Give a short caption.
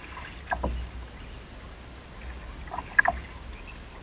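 Canoe paddle working the water beside a big canoe: irregular splashes, drips and gurgles from the blade, with a few sharper taps, at no steady rhythm.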